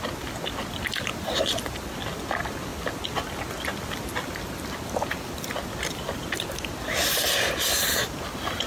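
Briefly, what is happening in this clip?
Close-miked chewing and soft mouth noises of someone eating braised pork belly with rice.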